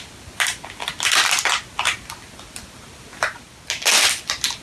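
Foil blind-bag packet crinkling in short, irregular bursts as it is handled and opened, the loudest burst about four seconds in.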